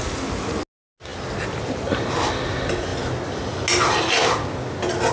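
A metal spatula stirring and scraping pointed gourd pieces in curd gravy in a metal kadai, with a few louder scrapes against the pan about three and a half seconds in. Before that comes a steady frying hiss, broken off by a brief drop-out.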